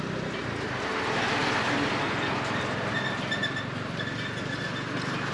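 Motorcycle-towed tuk-tuk driving along a road, heard from its open passenger carriage: a steady low engine hum under continuous road and wind noise.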